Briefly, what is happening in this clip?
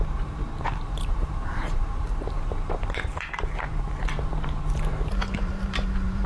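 Close-miked eating sounds: wet clicks and smacks of the mouth as spoonfuls of a soft dessert are taken from a spoon and chewed, with irregular short clicks throughout.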